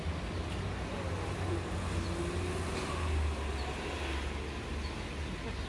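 City street traffic: a steady low rumble of passing cars.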